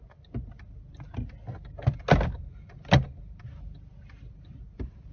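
A series of light clicks and two sharp knocks, about a second apart near the middle, over a low steady hum inside a car cabin.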